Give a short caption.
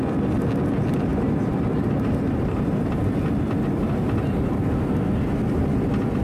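Steady, loud rumble inside the cabin of an Airbus A320 rolling out on the runway after touchdown, with its CFM56 engines' thrust reversers deployed.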